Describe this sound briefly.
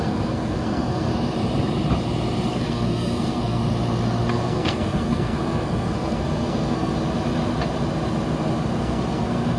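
JCB 3DX backhoe loader's diesel engine running steadily while the backhoe arm digs, with a few sharp clanks scattered through.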